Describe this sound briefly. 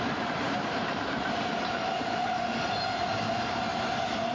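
Freight train's tank cars and covered hoppers rolling steadily past on the rails, with the clatter of wheels over rail joints.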